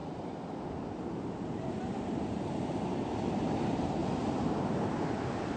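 Rough sea surf breaking on a sandy beach: a steady rush of waves that grows a little louder past the middle.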